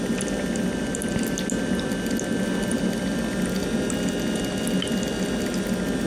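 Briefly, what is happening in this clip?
Desktop waterfall fountain running: thin streams of water trickling from its row of nozzles and splashing into the basin, with a couple of small drips, over the faint steady hum of its small electric pump, running again after its jammed impeller was freed.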